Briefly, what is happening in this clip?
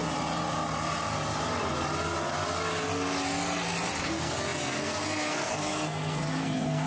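Several stock car engines running hard as the cars race past on the dirt track, their engine notes overlapping and rising and falling as the drivers rev and lift.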